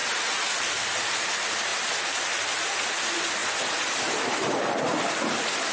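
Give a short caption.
Steady rain falling on leaves, an even hiss.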